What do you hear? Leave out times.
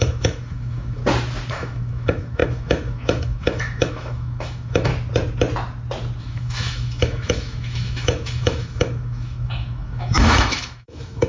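Paintless-dent-repair lifter tool working a glue tab on a stainless steel fridge door.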